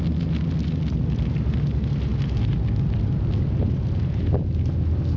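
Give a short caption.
Bass guitar played through a DOD delay pedal.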